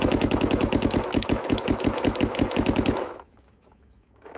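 Planet Eclipse 170R paintball marker firing a rapid, even string of shots, about ten a second, as the trigger is walked; the shooting stops about three seconds in.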